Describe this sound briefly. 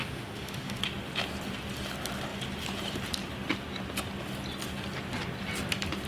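A person chewing a mouthful of a sub sandwich close to the microphone: soft, irregular smacking and clicking mouth sounds over a low steady hum.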